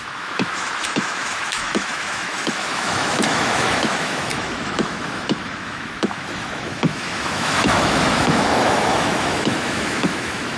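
Surf washing on a beach, swelling and fading, with sharp clicks over it about every two-thirds of a second.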